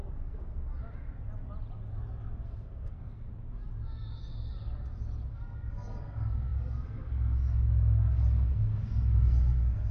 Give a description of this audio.
Schinkestr., playground afternoon ambience, (Sony PCM D50, Primo EM172)